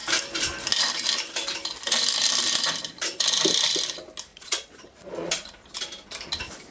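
Hand-operated chain hoist being worked: its steel chain rattling and clinking with many sharp metallic clicks, densest and loudest from about one and a half to three and a half seconds in.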